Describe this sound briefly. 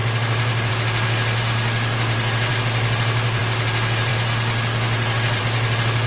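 Cruise boat's engine running steadily, heard on board as a low, even drone.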